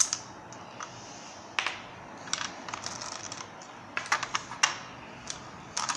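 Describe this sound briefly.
Hard plastic toy vehicle parts clicking and knocking as they are handled, in irregular clusters of sharp clicks.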